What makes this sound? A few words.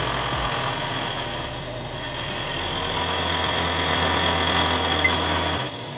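milling machine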